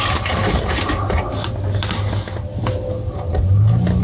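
Small shifter parts being handled by hand: a sharp click at the start, then a few faint clicks and light rustling, over a low steady hum.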